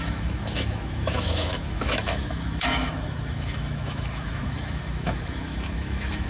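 Cooking handling sounds at a gas grill: a few short clicks and knocks of utensils and a plastic container against the pan, the loudest about two and a half seconds in, over a steady low rumble.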